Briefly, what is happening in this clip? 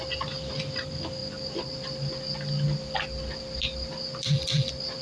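Close-up eating sounds: chewing and lip smacking while eating rice and side dishes by hand.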